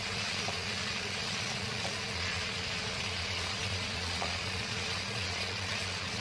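Shredded jicama frying with a steady hiss in a wok as it is turned with a wooden spatula, with a few faint ticks from the stirring. A steady low hum runs underneath.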